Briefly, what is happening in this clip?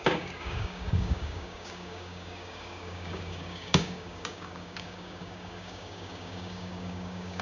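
Metal hard-drive caddy brackets and screws being handled and set down on a laptop.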